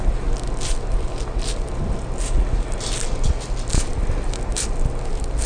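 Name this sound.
cotton pad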